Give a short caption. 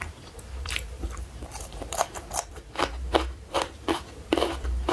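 Close-miked chewing of raw, crisp green vegetable stalks: repeated crunchy bites and wet mastication.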